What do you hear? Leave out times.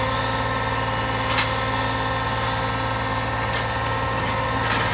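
Diesel engine of a brick delivery lorry running steadily to drive its truck-mounted crane's hydraulics, with steady tones from the running machinery and a few knocks as the crane handles brick packs.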